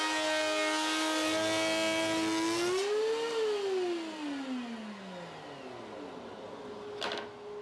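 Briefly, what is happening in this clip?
DeWalt DW735 thickness planer running with its impeller fitted, a steady high-pitched whine.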